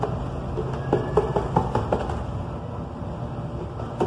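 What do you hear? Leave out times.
Fingertips dabbing paint onto a styrofoam vase.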